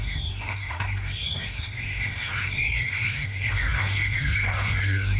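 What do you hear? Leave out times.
Birds singing in a morning chorus.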